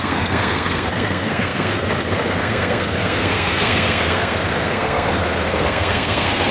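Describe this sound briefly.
Steady rush of water pouring and splashing into a pool.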